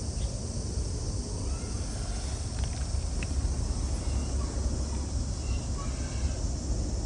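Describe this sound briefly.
Steady high-pitched insect chorus, unbroken throughout, over a low steady rumble, with a few faint ticks.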